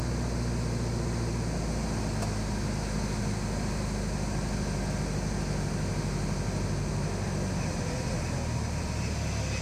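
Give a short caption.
Van's RV-7 light aircraft's piston engine and propeller in cruise, a steady drone heard inside the cockpit, its tone shifting slightly a few times.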